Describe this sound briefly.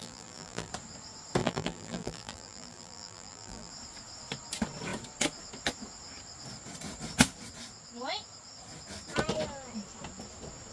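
Insects chirring in a steady, high-pitched drone.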